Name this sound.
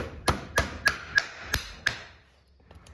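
hammer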